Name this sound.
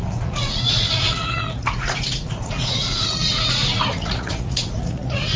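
cat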